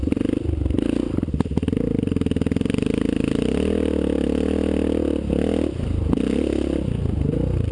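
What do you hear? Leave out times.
Honda XR600's single-cylinder four-stroke engine running as the motorcycle is ridden.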